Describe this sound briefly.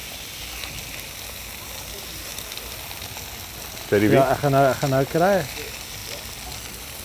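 Steaks and sausages frying on a hot flat-top steel griddle: a steady, high sizzling hiss.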